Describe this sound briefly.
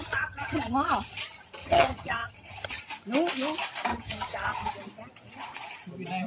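Light clinks and knocks of a stick against the metal pan of silk cocoons as silk is being reeled by hand, with scattered talk of bystanders between them.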